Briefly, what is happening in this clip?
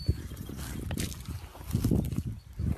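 Dry grass and reed stalks crunching and crackling underfoot in irregular steps, with a low rumble of wind on the microphone.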